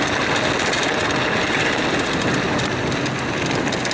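Trek Marlin mountain bike rolling over a dirt-and-gravel trail: steady tyre noise with many small rattles and ticks from the bike, picked up by a handlebar-mounted GoPro under a foam windscreen.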